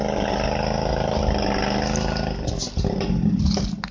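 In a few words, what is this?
engine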